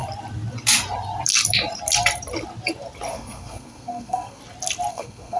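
A person chewing a mouthful of rice and fried tilapia with wet, squishy mouth sounds and several sharp lip smacks, most of them between about a half and two seconds in.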